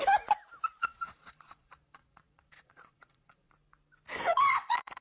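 A person laughing hard: a loud burst at the start that trails off into short, fading giggles, then another loud burst of laughter a little after four seconds in.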